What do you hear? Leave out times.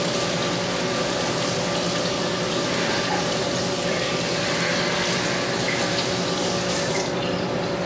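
Reef aquarium's water circulation running.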